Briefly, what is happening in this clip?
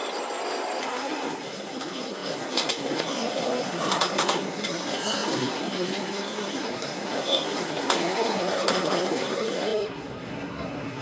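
Metalworking shop noise: metal clanking and scraping.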